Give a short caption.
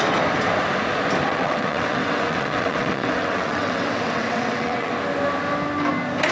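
CAT 320D hydraulic excavator working: its six-cylinder diesel engine runs steadily under load, with tones that shift in pitch as the boom and bucket move.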